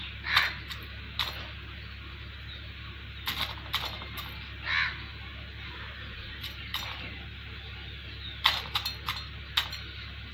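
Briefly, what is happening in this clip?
Crows cawing repeatedly, short harsh calls scattered throughout, mixed with many sharp clicks and taps over a steady low hum.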